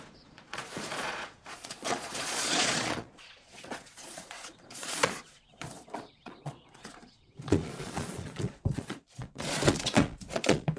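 Vinyl record sleeves being handled and slid about, a long scrape about a second in, then a string of knocks and thunks.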